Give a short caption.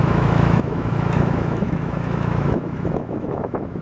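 Motorcycle engine of a moving tuk-tuk (auto-rickshaw) running steadily under way, with road and traffic noise.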